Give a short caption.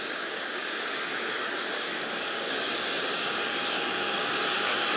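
Boeing 747-400ERF freighter on approach, the noise of its four jet engines growing steadily louder as it nears.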